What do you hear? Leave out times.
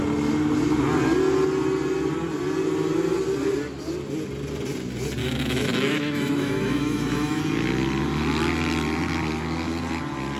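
A pack of two-stroke racing ATV engines revving hard together, several at once, their pitches rising and falling with throttle and gear changes.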